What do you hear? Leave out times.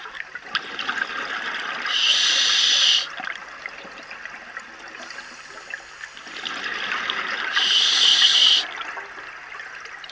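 A scuba diver breathing underwater through a regulator: a hissing breath.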